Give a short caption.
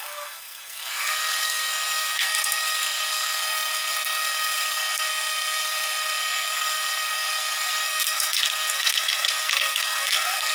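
A bristle brush scrubs steel bottle-jack parts in soapy water.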